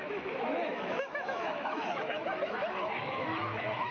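Several people talking over one another: lively group chatter with no single clear voice.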